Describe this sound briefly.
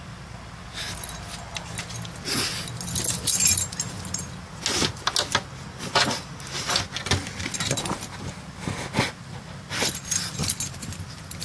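Dog collar tags and a studded collar jingling in irregular bursts as a French bulldog moves and paws about, with quiet gaps between the bursts.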